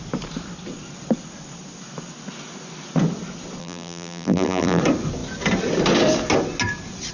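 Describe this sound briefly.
Scrap metal being shifted and loaded by hand.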